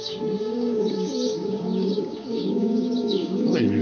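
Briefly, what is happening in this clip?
A crowd of white domestic pigeons cooing, many birds at once in overlapping repeated low coos, with faint higher chirps over them.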